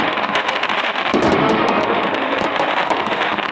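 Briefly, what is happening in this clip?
Fireworks going off in a loud, dense barrage: a continuous crackle broken by many sharp bangs following one another in rapid succession.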